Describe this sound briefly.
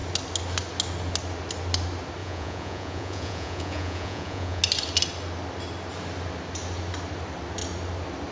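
Small clicks and taps of plumbing fittings being handled and threaded together, clustered in places, over a steady low hum.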